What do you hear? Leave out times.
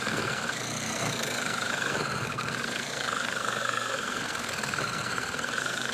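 Cordless reciprocating saw with a 9-inch carbide-tooth blade cutting through a thick square wooden post, the motor running flat out with a steady, slightly wavering whine over the rasp of the blade in the wood.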